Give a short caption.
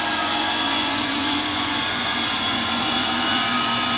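Three-phase 3 hp induction motor running steadily on a variable-frequency drive set to 50 Hz, converted from 220 V single-phase supply. It gives a steady hum and whine with several tones that waver slightly in pitch.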